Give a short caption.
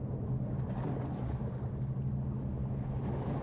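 A vessel's diesel engine hums steadily and low, mixed with rushing water and wind buffeting the microphone in gusts.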